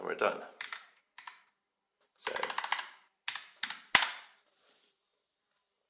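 Computer keyboard keys struck a few times in quick succession, typing a short shell command; the last stroke is the loudest.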